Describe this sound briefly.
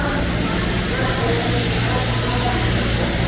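Steady hissing background noise with a low hum, and faint voices murmuring under it.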